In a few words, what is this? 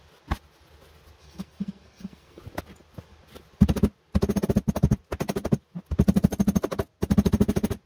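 cloth on rubber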